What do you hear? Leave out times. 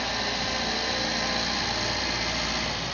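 Diesel machinery running steadily, with a few short sharp knocks now and then.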